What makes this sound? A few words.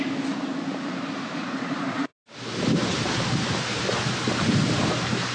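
car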